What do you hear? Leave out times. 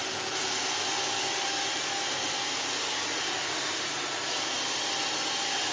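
iRobot robot vacuum running across a wooden floor: a steady whir of its suction motor and brushes that swells and eases a little as it moves.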